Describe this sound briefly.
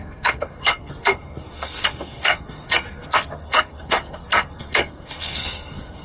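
Newborn miniature Zebu calf suckling at its mother's teat.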